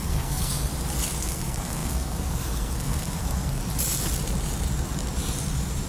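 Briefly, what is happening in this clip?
Skewers of meat sizzling over a barbecue grill.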